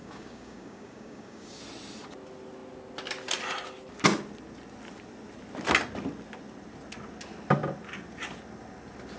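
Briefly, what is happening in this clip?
Kitchen handling sounds from a refrigerator and cupboards: scattered sharp knocks and clicks.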